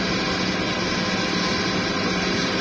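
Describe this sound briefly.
Hitachi ZX-series hydraulic excavator's diesel engine running steadily under load while it digs and loads a dump truck.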